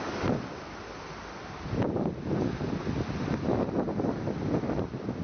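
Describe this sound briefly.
Wind buffeting the microphone in uneven, low gusts, over the wash of open sea water.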